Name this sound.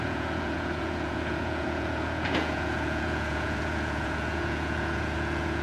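excavator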